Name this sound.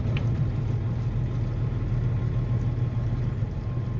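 truck engine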